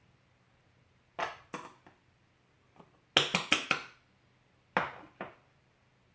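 Sharp taps and knocks from handling a tub of Coty Airspun loose setting powder as it is opened and tapped. There are single knocks, a quick run of four near the middle, and two more a little later.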